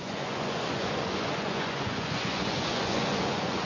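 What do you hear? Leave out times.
Small ocean waves breaking and washing up onto a sandy beach: a steady rushing surf that swells and eases.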